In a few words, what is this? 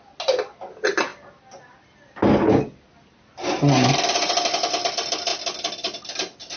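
saucepan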